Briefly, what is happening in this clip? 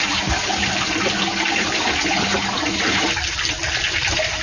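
Water running steadily, like a tap or pipe flowing, with a few small clicks and knocks.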